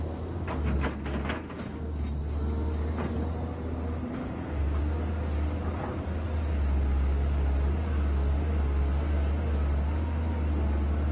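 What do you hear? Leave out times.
Caterpillar 320B hydraulic excavator's diesel engine running steadily under load as it digs and swings.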